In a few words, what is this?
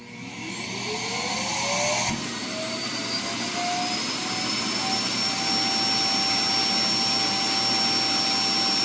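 robot vacuum dock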